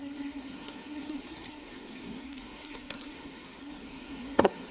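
Hands handling a power tool's plastic multi-pin plug and its matching round cable connector: small plastic clicks and rubbing, with one loud sharp knock about four and a half seconds in.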